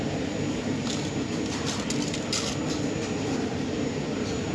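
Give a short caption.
A steady mechanical hum, with a few light clicks and crinkles of plastic takeaway food boxes being handled.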